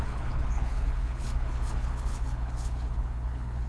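Pokémon trading cards sliding and ticking against each other as they are flipped through by hand, over a steady low hum.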